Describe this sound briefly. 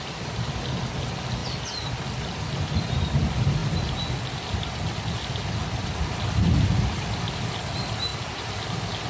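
Thunderstorm: steady rain hissing.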